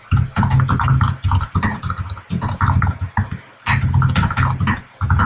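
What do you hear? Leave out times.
Typing on a computer keyboard: a steady run of quick keystrokes with a few short pauses.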